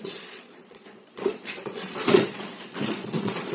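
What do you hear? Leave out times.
Scissors slitting packing tape along the seam of a cardboard box, with scraping and rustling of tape and cardboard in irregular strokes.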